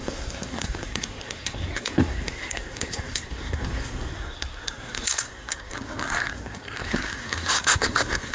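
Metal zip-line harness hardware (carabiners and clips) clinking and scraping, with many sharp clicks; the loudest come a little past halfway, and more follow near the end.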